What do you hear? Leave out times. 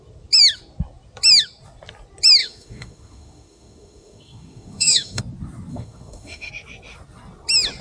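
Collared falconet calling.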